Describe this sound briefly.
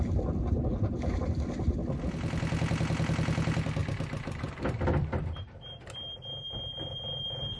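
Yanmar 2GM20F two-cylinder marine diesel running steadily, test-run after an impeller change to check for leaks.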